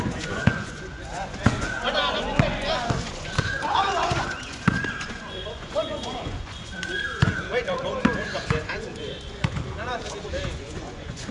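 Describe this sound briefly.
A basketball bouncing on an outdoor concrete court, with sharp thuds at irregular intervals throughout. Players' voices call out indistinctly alongside.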